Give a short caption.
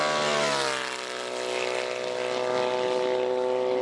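Classic racing sidecar outfits going flat out along the straight, their engines running at high revs.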